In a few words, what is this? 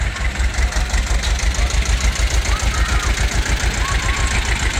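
tractor engine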